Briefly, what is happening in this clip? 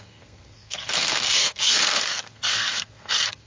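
Hand tool working the timing belt tensioner bolt on a 1.8T engine.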